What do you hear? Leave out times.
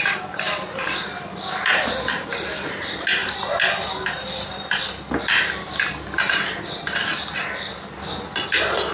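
A fork and chopsticks clinking and scraping on dinner plates as noodles are scooped up fast, in a rapid, irregular run of sharp clicks.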